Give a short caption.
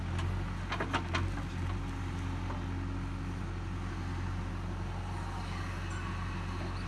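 JCB 3DX backhoe loader's diesel engine running steadily under load as the backhoe digs and dumps soil, swelling and easing with the hydraulic work. A few sharp knocks stand out.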